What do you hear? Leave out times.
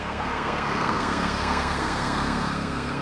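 A motor vehicle passing by in street traffic.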